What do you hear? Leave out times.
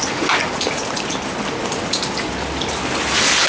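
Exercise bike being pedalled.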